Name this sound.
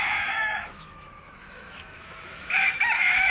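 rooster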